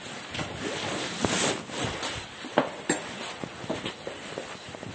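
Scattered light knocks and clicks with a brief rustle about one and a half seconds in: objects being handled and set down.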